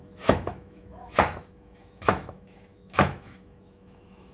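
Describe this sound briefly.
A cleaver-style kitchen knife chopping carrots on a wooden cutting board.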